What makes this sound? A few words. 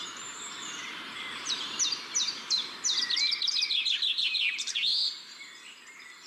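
bird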